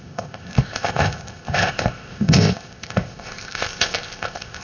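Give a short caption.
Foil wrappers of 2017/18 Upper Deck SP Game Used Hockey card packs being torn open and crinkled, with clicks and taps of the card box and cards being handled.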